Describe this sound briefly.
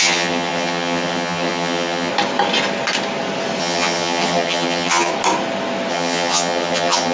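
Scattered sharp clicks and small knocks, about eight in all and irregularly spaced, from a plastic syringe and hands working over a porcelain sink, over a steady low hum.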